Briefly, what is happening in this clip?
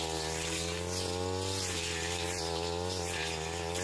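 Backpack brush cutter engine running under load, its revs rising and falling as the blade swings through ferns and undergrowth, with ticks and clatter of plant stems hitting the blade.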